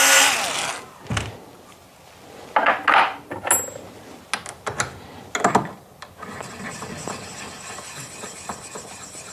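Small electric motor of a case prep tool running and winding down about a second in, then several sharp metallic clinks, several of them a few tenths of a second apart, as of brass cartridge cases handled and set down.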